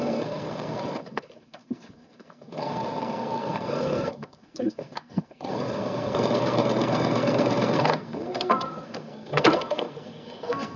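Electric domestic sewing machine stitching in three short runs of about two seconds each with brief stops between, as it sews in the ditch along a seam. A few small clicks and knocks follow near the end as the stitching stops.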